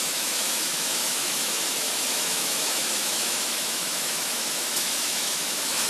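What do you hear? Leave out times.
Steady, even hiss of machinery noise from a turntable pallet-wrapping line with roller conveyors, with a few faint ticks now and then.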